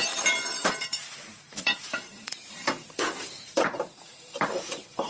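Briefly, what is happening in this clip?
Crowbar prying at a rear leaf-spring shackle and its rubber bushings: repeated metal knocks, clanks and scrapes.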